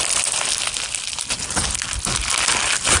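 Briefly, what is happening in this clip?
Foam-bead slime (floam) squeezed and stretched by hand, giving dense crinkling crackles and pops from the packed beads.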